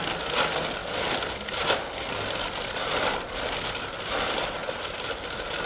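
A person breathing hard and sobbing into her hands during a panic attack: an uneven, noisy rush of breaths.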